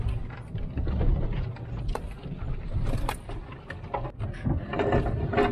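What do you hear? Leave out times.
Inside a truck's cabin: the engine and tyres rumble at low speed through deep snow, while snow-laden branches repeatedly scrape and knock against the windshield and body and clumps of snow hit the glass.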